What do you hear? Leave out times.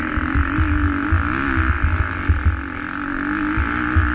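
Four-stroke 250 cc single-cylinder motocross bike engine (KTM SX-F 250) running continuously at race speed, its pitch wavering slightly as the throttle changes. A steady rush and irregular low thumps run under it.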